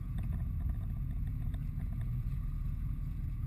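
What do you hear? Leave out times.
A boat's engine running steadily with a low rumble.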